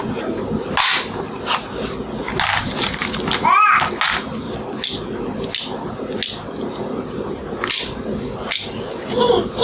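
Hard plastic toy guns on a blister-pack card being handled, giving sharp clicks about once a second. A brief pitched sound rises and falls about three and a half seconds in.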